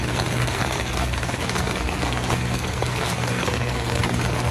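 Steady rain falling, an even patter with scattered small drips, over a low steady hum.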